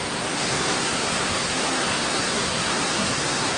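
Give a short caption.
Steady rushing of flowing water.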